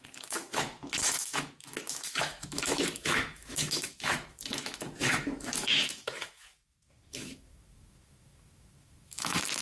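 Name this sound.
slime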